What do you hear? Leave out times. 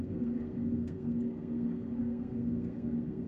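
Airliner cabin noise while taxiing: the jet engines' steady drone heard from inside.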